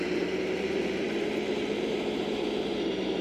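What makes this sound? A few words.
RC truck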